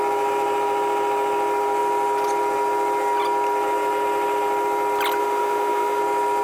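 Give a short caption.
Jet JMD-18 mill-drill spindle running at its full 3000 RPM while a small 7/64-inch end mill cuts a keyway in a steel spacer: a steady machine whine with a few faint ticks.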